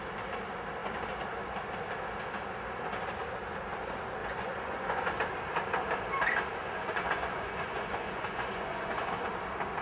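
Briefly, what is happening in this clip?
Diesel locomotive hauling a single open freight wagon.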